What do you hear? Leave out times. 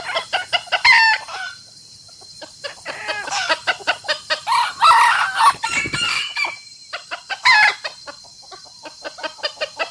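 Chickens clucking in rapid runs, with a rooster crowing at times.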